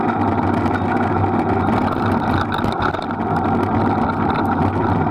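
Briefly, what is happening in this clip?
A vehicle's engine running steadily at a constant low speed, mixed with the rolling noise of the rig moving over a dirt track.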